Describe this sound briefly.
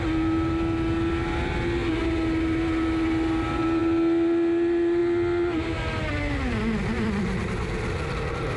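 Suzuki GSX-R 750 SRAD's inline-four engine heard from the rider's seat at track speed.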